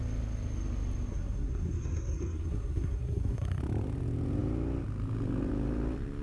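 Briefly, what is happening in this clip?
Husqvarna Nuda 900's parallel-twin engine running on the ride, its revs rising and falling again and again as it goes through the hairpins, over a steady rush of wind on the microphone.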